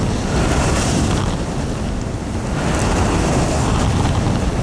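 Rushing noise of ocean surf, swelling about half a second in and again about three and a half seconds in.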